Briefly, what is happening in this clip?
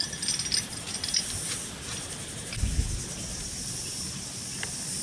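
A steady high-pitched insect drone, broken by short bursts of rustling and clicking.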